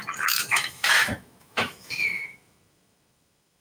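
A handful of short, light clicks and brief rustles spread over the first two and a half seconds, then near silence.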